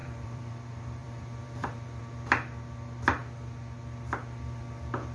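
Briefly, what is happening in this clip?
Kitchen knife cutting small pieces on a wooden chopping board.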